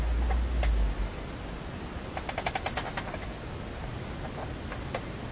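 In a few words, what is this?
marker on balloon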